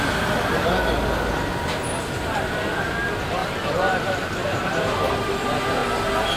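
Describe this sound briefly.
Vehicle horns honking over steady street and traffic noise.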